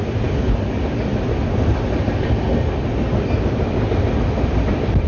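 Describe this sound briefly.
Gondwana Express passenger coaches running along the track: a loud steady rumble with irregular clacks of the wheels over rail joints.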